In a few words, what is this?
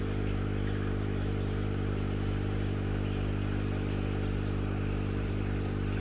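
hum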